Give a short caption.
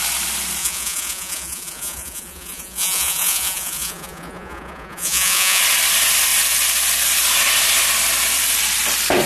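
Hot coconut-oil tempering of mustard seeds, dried red chilli and curry leaves sizzling as it is poured into liquid rasam. There are three bursts.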